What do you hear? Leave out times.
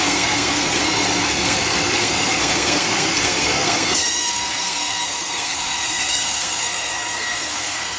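Homemade band sawmill running and sawing through a large hollow teak log, a steady noisy sawing sound with a faint squeal.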